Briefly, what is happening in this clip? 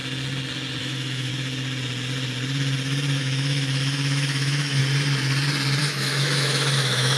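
Modified turbocharged diesel hot farm pulling tractors at full throttle, dragging a weight-transfer sled: a loud engine under heavy load with a high whine that climbs in pitch and grows louder as each run goes on. Two runs.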